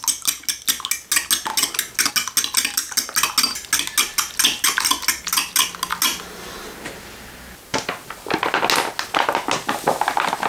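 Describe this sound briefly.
A knife chopping chives on a wooden cutting board in irregular strokes.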